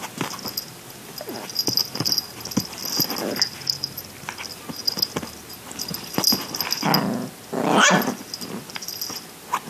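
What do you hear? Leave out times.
Chihuahua puppy scratching and digging at a fabric sofa cushion with his paws, a run of short rustling scrapes, with small growling noises.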